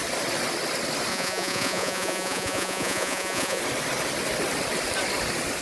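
Small waterfall pouring down a narrow rock cleft into a pool: a steady, even rush of falling and splashing water.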